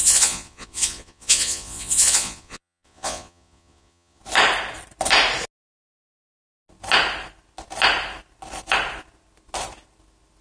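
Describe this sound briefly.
Kitchen knife chopping garlic on a bamboo cutting board.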